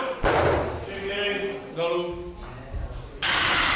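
A loaded Olympic barbell with bumper plates, 28 kg, is dropped onto the lifting platform about half a second in. It lands with one heavy thud and a brief ring.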